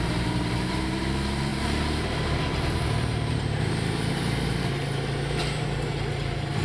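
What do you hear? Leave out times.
Deutz 4006 tractor's air-cooled three-cylinder diesel, turbocharged and with a reworked injection pump to about 100 hp, running steadily as the tractor drives along towing a trailer.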